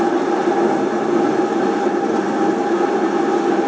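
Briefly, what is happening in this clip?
Haas SL30 big-bore CNC turning center running its program: a steady mechanical hum with several steady whining tones, holding level throughout.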